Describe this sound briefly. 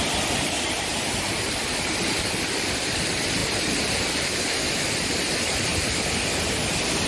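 Waterfall: a steady rush of falling water.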